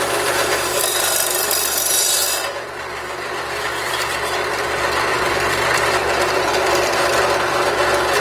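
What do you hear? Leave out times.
Drill press running steadily, its bit grinding into the thin metal wall of a small can.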